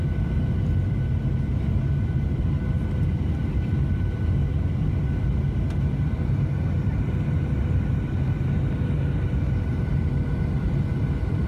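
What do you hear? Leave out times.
Jet airliner cabin noise heard beside the wing engine on descent for landing: a steady low rumble of turbofan engine and airflow, with a few faint steady whining tones over it.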